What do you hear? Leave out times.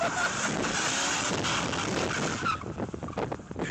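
Full-size pickup truck's engine working hard with its tyres spinning and sliding on snow as it turns doughnuts.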